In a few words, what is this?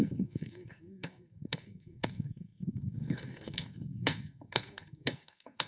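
pruning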